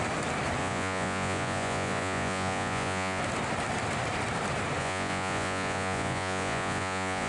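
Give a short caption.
Long S gauge model freight train rolling by close at hand: the metal wheels of the cars running over the track make a steady rolling noise.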